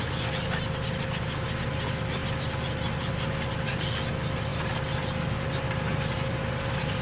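New Holland T7.235 tractor's engine running steadily under load while pulling a reversible plough, heard from inside the cab, with a steady high whine over the low engine hum.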